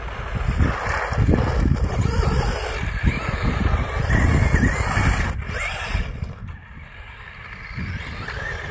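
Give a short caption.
Radio-controlled model car running on asphalt.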